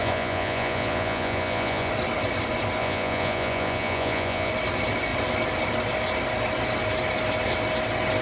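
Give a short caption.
Lennox gas furnace running with its burners lit: a steady mechanical hum carrying a constant tone.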